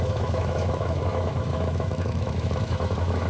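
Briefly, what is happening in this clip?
Vibratory plate compactor's small gasoline engine running steadily, the plate pounding fresh asphalt with a deep, even hum.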